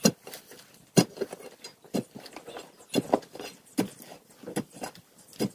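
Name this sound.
digging tool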